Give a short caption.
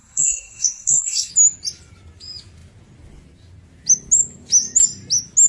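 Scarlet-headed flowerpecker calling in five quick bouts of sharp, very high chirps. Each note is a short downward-sweeping tick.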